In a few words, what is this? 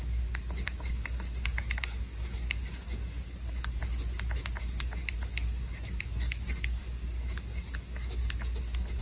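fountain pen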